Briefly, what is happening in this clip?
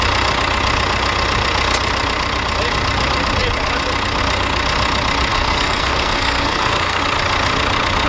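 Nuffield 4/60 tractor's four-cylinder engine running steadily as the tractor pulls a mounted plough.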